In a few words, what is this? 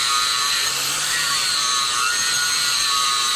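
angle grinder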